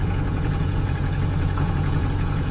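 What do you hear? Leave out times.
Light tailwheel airplane's piston engine and propeller running steadily while it taxis.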